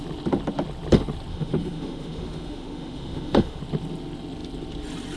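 Suzuki outboard motor running slowly at trolling speed, a steady low hum, with several sharp knocks over it, the loudest about a second in and again past three and a half seconds.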